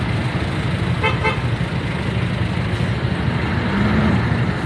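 Steady low rumble of motorcycle engines in slow, stop-and-go traffic, with a vehicle horn giving two quick beeps about a second in.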